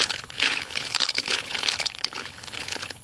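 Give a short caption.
Snail shells being stir-fried in a hot wok, clattering and scraping against the metal as they are tossed, in repeated bursts.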